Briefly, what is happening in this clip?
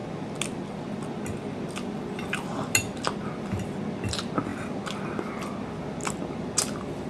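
A person chewing a mouthful of pancake, with scattered short sharp clicks now and then.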